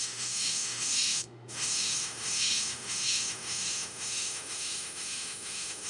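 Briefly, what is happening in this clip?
Airbrush spraying Alclad II polished-aluminium lacquer, a steady hiss of air and paint in three passes.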